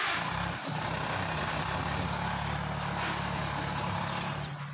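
Diesel tractor engines of a Sonalika 35 and a Powertrac Euro 60 running hard under heavy load in a tug-of-war, one dragging the other. A steady low drone, with a short rush of noise right at the start.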